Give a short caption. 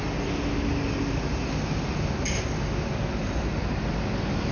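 Steady low outdoor background rumble.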